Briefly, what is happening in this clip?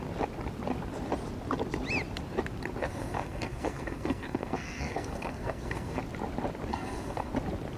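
A person biting into a fish finger burger and chewing it close to the microphone: soft, irregular mouth clicks and smacks.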